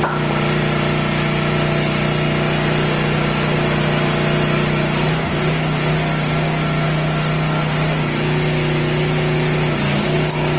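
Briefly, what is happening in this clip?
Engine of a homemade 25-ton hydraulic log splitter running steadily.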